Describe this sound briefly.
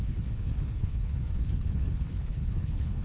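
Wind buffeting the camera microphone: a steady low rumble with no pitch to it.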